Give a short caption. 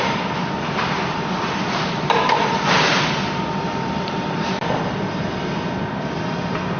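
Hand-cranked flywheel meat slicer turning slowly and slicing cured meat.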